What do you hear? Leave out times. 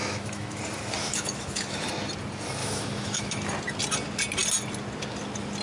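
Light metallic clicks and rattles as a new front brake pad is handled and fitted into the caliper bracket.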